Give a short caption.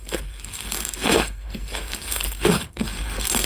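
Thick, creamy butter slime being kneaded, folded and pressed by hands, making a run of sticky crackles, pops and tearing sounds as it stretches and peels apart.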